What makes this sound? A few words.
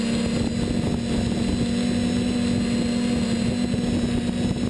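model aircraft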